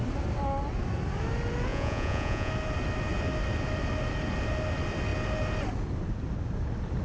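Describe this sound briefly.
FPV drone's electric motors whining with throttle changes over heavy wind rumble on the onboard camera.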